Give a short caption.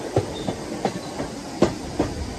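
New York City Subway 1 train (R62A cars) running on steel rails: wheels clicking over rail joints.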